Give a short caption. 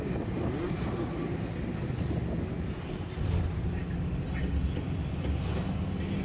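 A long-distance bus in motion, heard from inside the cabin: steady engine drone and road noise.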